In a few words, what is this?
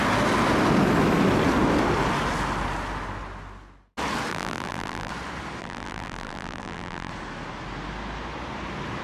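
police siren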